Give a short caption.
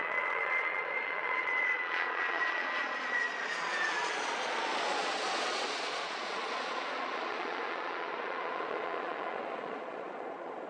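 Twin-engine jet airliners passing low overhead on final approach.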